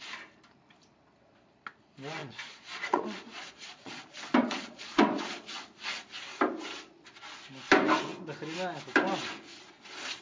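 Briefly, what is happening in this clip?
A brush scrubbing rust converter onto rusty car-body sheet metal in short repeated strokes.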